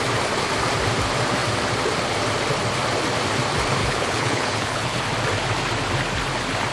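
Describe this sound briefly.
Steady, even rushing of water with no breaks or single drips standing out.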